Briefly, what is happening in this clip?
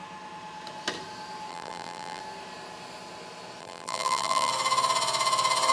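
Milling machine running with a low hum and a sharp click.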